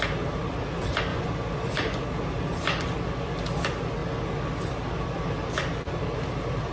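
Chef's knife chopping a piece of white onion on a plastic cutting board: about eight sharp taps roughly a second apart, stopping a little after five and a half seconds in, over a steady low hum.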